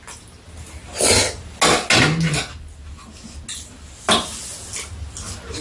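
Metal spoon and chopsticks clinking and scraping against bowls during a meal, a handful of separate sharp taps about one, two and four seconds in.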